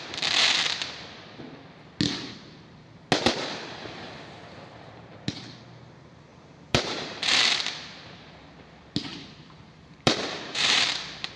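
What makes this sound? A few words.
fireworks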